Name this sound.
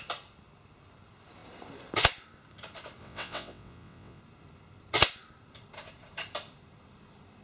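BB gun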